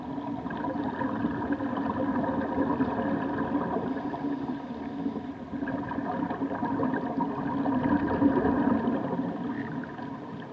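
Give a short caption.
Muffled underwater sound through a camera housing: a steady motor hum carried through the water.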